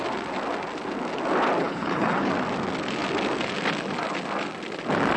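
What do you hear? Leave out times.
A run of heavy explosions in a war-film soundtrack: a sudden loud blast to open.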